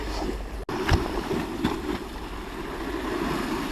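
Wind buffeting the microphone over sea waves washing against the foot of a sea wall, a steady noisy rumble, with a short knock just after a second in.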